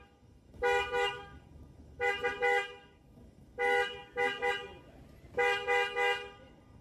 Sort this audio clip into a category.
Sound effects > Vehicles